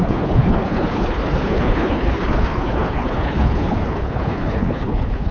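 Black Sea surf washing steadily onto the beach, with wind rumbling on the microphone.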